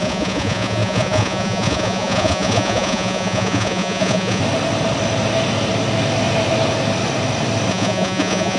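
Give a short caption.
Lockheed C-130 Hercules turboprop engines running on the ground with the propellers turning.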